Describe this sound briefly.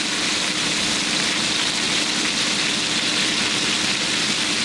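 Flour-coated chicken pieces shallow-frying in hot olive oil for karaage, with a dense, steady sizzle.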